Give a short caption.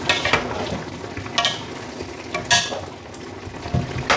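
Lamb stew cooking in a large pan: a steady low simmer under the lid.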